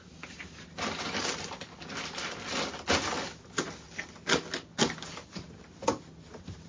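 Clothes and small items being pushed and rearranged by hand inside an open hard-shell suitcase: rustling of fabric and packaging with irregular clicks and knocks against the case.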